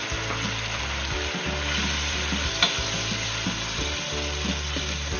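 Chicken and yogurt sizzling in hot oil in a pot, stirred with a wooden spatula, with a few light knocks and scrapes of the spatula. This is the stage where the yogurt is fried into the masala until the oil separates at the sides.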